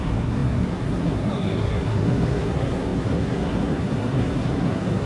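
Steady rush of wind and sea surf around an ocean island, with a couple of faint short high calls about two seconds in.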